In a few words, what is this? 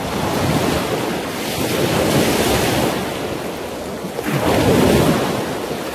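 wind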